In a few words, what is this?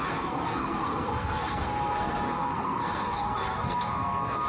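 siren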